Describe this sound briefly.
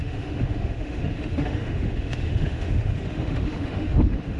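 Mountain bike being ridden on a dirt trail, heard from a camera on the bike or rider: a steady rumble of wind and tyres with a faint steady whir, and scattered knocks and rattles from the bike.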